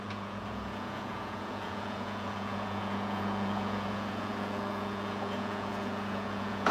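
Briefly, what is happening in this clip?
Metal lathe running, its spindle turning a 316 stainless steel bar while it is centre drilled and drilled from the tailstock. It starts with a low steady hum and a few clicks.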